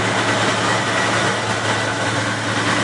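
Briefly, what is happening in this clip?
1971 Chevelle's engine idling steadily.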